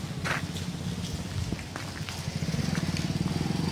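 An engine running steadily at low speed, its low pulsing growing slightly louder in the second half, with a few sharp metallic clicks from work on the tractors.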